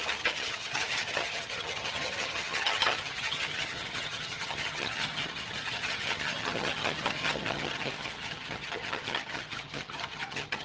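Wire whisk beating raw eggs in a stainless steel bowl: a fast, steady clatter of the wires against the metal and a sloshing of the eggs.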